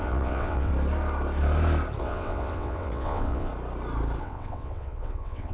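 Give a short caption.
Honda CT125 Trail's 125 cc single-cylinder four-stroke engine running under load on a climb, its note rising and falling with the throttle.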